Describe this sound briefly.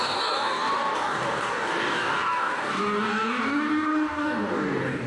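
Basketball bouncing on a hardwood gym court, with a crowd's shouts and chatter echoing in the large gym.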